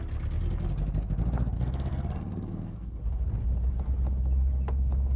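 Car engine running as the car drives, settling into a steady low rumble from about two and a half seconds in.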